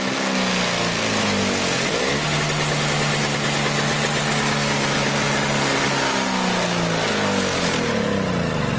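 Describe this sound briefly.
Toro CCR 2450 snowblower's small two-stroke engine running and smoking.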